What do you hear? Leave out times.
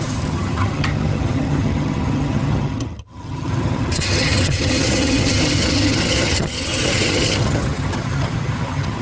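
Electric arc welding on a truck's front wheel spindle.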